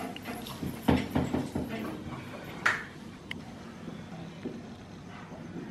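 A whiteboard being wiped with a cloth: a quick run of sharp knocks and rubbing in the first two seconds, a short squeak about three seconds in, then a click and quieter handling.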